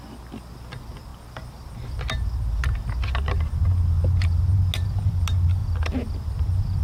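Browning X-Bolt bolt-action rifle being worked by hand to load the next cartridge: a string of sharp metallic clicks and clacks from the action, beginning about one and a half seconds in, over a low rumble.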